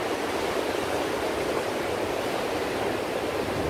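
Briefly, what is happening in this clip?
Ocean surf: a steady rushing wash of breaking waves.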